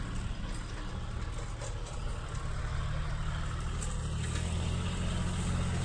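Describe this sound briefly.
John Deere 5310 tractor's three-cylinder diesel engine running under load as it pulls a hydraulic disc harrow through the soil.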